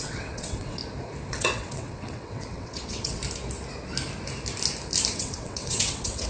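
Crinkly toffee wrapper being unwrapped by hand, giving faint, irregular crackles that come thicker and louder in the second half.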